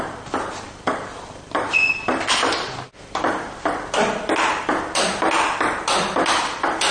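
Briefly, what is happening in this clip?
Table tennis rally.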